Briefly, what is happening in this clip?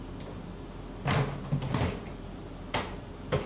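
Hard plastic knocks and clacks from a Shop-Vac wet/dry vacuum being handled at its top.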